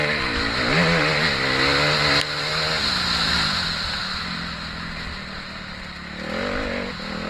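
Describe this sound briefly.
Motocross bike engine heard up close from the rider's own bike, revving up and dropping back again and again as it accelerates, shifts and slows through the turns of a dirt track.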